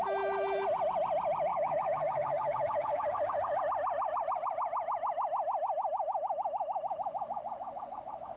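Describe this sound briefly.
Siren of a Scania G440 heavy fire engine, a fast warble that grows louder as the truck approaches, over low engine and traffic noise.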